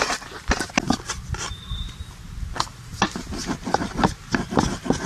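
Wooden rolling pin rolling out a ball of dough on a metal tray, with irregular clicks and knocks as the pin taps and rubs against the tray.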